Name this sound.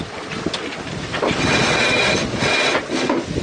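sailboat winch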